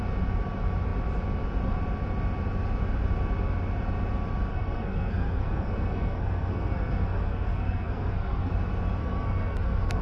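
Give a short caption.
Steady low drone of a Hakone sightseeing cruise ship's engines heard on board while under way, with a faint steady whine over an even rushing noise.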